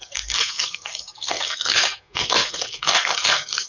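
A trading card pack wrapper being torn open and crinkled in the hands, in a handful of short crackly bursts.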